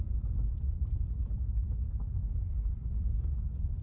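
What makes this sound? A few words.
vehicle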